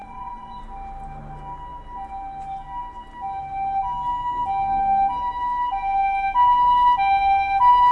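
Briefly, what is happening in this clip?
Japanese ambulance's two-tone hi-lo siren, the two notes alternating steadily as it comes closer and grows louder.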